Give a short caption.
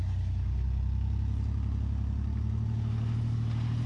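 Off-road SUV engine running at low speed, the throttle rising and falling.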